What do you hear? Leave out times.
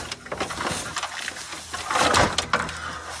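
Irregular knocks and clacks from a man working at a tree jack's top bracket on a stepladder and climbing down it.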